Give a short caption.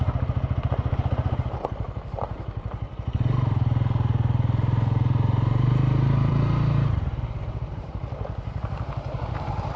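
Bajaj Pulsar N160's single-cylinder engine running as the bike picks its way over a rough dirt track.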